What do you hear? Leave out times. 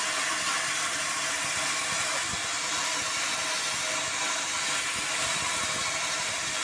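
Band sawmill running steadily while sawing a mahogany log, an even, unbroken machine noise.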